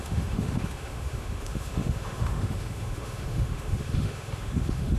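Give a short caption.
Wind buffeting the microphone: an irregular low rumble that surges and fades in gusts, with faint high chirps now and then.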